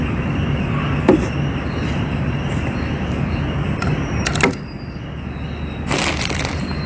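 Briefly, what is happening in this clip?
A few sharp knocks and clicks as radio gear is set down and handled on a wooden table, over a steady hiss.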